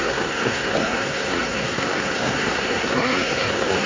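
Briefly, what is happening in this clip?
Honda C90's 90cc single-cylinder four-stroke engine running steadily under the load of two riders, mixed with wind rush on the helmet-mounted microphone.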